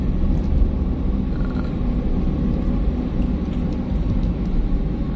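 Steady low rumble of a moving car heard from inside the cabin: engine and tyres on asphalt.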